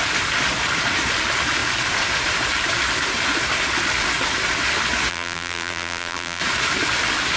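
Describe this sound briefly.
Garden fountain jets spraying and splashing into a pond: a steady, even rush of falling water.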